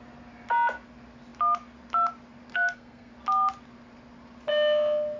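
DTMF touch-tones keyed on a two-way radio: five short two-tone beeps, pound then 1-2-3-4, the 'force time check' command for a repeater controller. Two longer steady beeps follow near the end.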